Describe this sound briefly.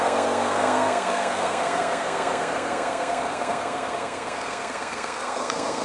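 Hyosung GT125R's 125 cc V-twin engine running at low road speed, with wind noise on the microphone.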